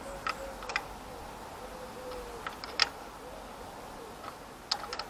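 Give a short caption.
Spanner clicking against the clutch cable adjuster nut and locknut on a Zontes Tiger 125 motorcycle's engine case: scattered sharp metal clicks and ticks as the adjuster is turned.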